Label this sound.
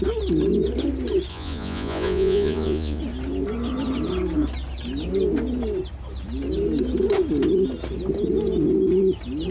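pigeon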